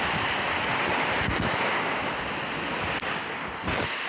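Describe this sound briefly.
Small waves breaking and washing up on a sandy shore, with wind on the microphone.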